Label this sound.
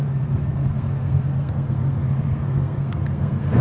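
race car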